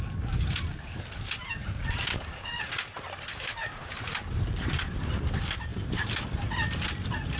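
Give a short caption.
Horse-drawn two-row corn planter clicking and rattling as a draft horse team pulls it, with harness hardware jingling, over a low rumble.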